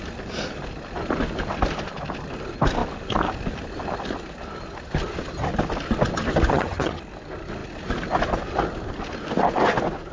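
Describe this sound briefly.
Mountain bike riding fast down a dirt trail: tyres on dirt, with the frame and chain clattering in irregular knocks over bumps and landings.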